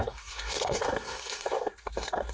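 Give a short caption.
Rubbing and scraping noise from a handheld 360 camera being carried along a bush trail, with irregular knocks and clicks. It comes and goes in uneven bursts rather than holding steady.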